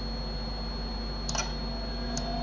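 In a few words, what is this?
mouse click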